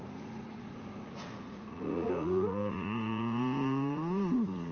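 A man's long, drawn-out, low vocal sound, like a groan. It starts about two seconds in, rises slowly in pitch, and ends with a quick rise and fall.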